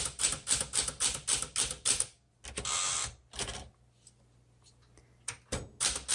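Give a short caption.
Type bars of a 1969 Smith Corona Classic 12 manual typewriter striking the platen: one strike.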